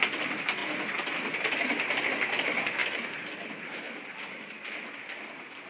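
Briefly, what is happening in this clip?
Printing machine running with a steady, rapid mechanical clatter of clicks.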